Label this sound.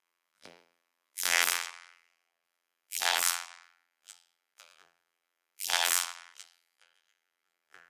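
air stapler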